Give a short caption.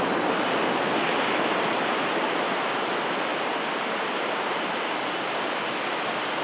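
Calm ocean waves breaking and washing up on the beach as a steady surf hiss.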